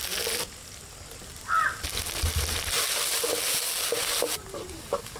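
Chopped onions frying in hot oil in a pan, a steady sizzle that breaks off about half a second in, comes back for a couple of seconds and drops away near the end. A short bird call about one and a half seconds in.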